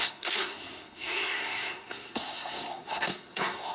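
Toy skateboard, a plastic handboard, clacking against a wooden tabletop during ollie attempts: two sharp clacks near the start and two more about three and a half seconds in, with a soft hiss in between.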